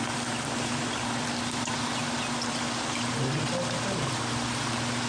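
Battered chicken pieces deep-frying in hot oil in a wok: a steady sizzle with scattered crackles and pops, over a low steady hum.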